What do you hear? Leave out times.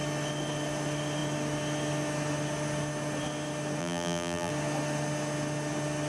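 Injection moulding machine running a PVC elbow mould test: a steady mechanical hum with a low, even tone.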